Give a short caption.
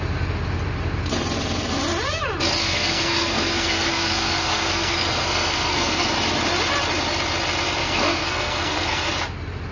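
A hand-held power tool run in three long bursts on the engine's mounting bolts of a stripped Chevy Tahoe/GMC Yukon.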